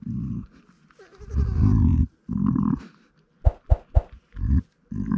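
Ewe's low, throaty rumbling calls to her newborn lambs, the soft maternal sound a ewe makes while bonding with lambs just after birth, in about six short bursts. A few sharp clicks come about three and a half seconds in.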